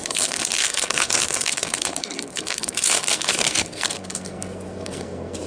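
Foil wrapper of a 2010 Panini Certified football card pack being torn open and crinkled by hand: a dense run of crackles lasting about four seconds, then stopping.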